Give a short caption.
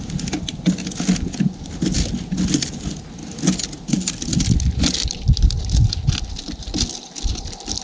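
House sparrows pecking and shuffling in the seed of a wooden platform feeder right by the microphone: a dense, irregular patter of small clicks and taps from beaks and feet on sunflower seed and corn.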